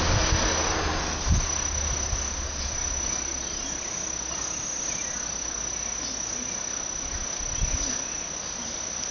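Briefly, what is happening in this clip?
Steady high-pitched insect trill running on without a break.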